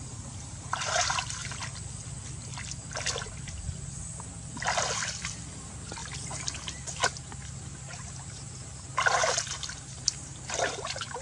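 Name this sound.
water splashing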